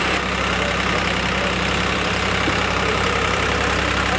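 New Holland 3630 tractor's three-cylinder diesel engine idling steadily.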